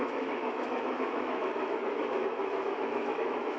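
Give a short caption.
LGB G-scale model steam train running on its track: a steady, fast, rhythmic chuffing and rolling noise.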